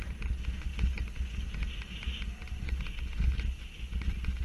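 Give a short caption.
Mountain bike riding fast over a rough grassy dirt trail: wind buffeting the camera's microphone as a deep rumble, with a constant run of knocks and rattles from the bike jolting over the bumps.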